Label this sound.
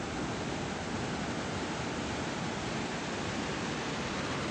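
surf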